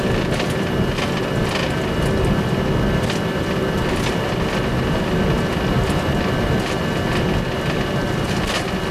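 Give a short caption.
Boeing 747 flight deck noise with the engines running: a steady rumble and hiss with a faint high whine, and light rattles and knocks now and then as the aircraft rolls slowly on the runway.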